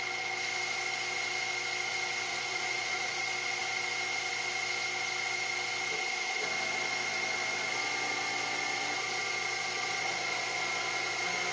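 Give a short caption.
Sherline CNC mill cutting Delrin on its rotary fourth axis.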